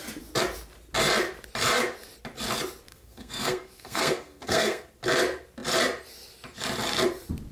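Hand rasp being pushed across the edge of a thin wooden strip to round over its corner, in about a dozen steady rasping strokes, roughly one and a half a second.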